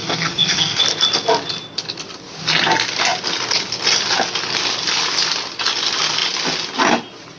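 Thin plastic bag crinkling and rustling as a dome camera is pulled out of its wrapping, with a single knock just after six and a half seconds in as the camera is set down.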